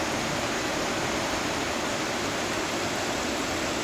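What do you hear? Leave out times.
River water rushing steadily over shallow rocky riffles, an even unbroken hiss.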